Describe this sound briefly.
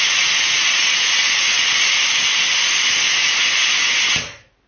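Compressed air hissing steadily through a pneumatic vacuum brake bleeder as it sucks fluid and air out of an opened brake caliper bleed screw.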